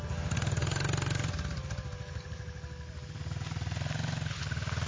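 Small Honda 100cc dirt bike's single-cylinder four-stroke engine running at low speed, getting briefly louder and rougher about half a second in before settling back to a steady putter.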